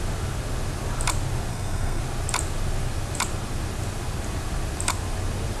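Computer mouse clicking five times, about a second apart, over a low steady hum.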